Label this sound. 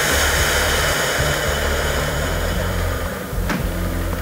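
breathing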